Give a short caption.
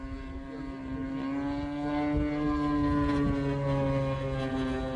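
Single-cylinder combustion engine of an RC model airplane in flight, with propeller noise.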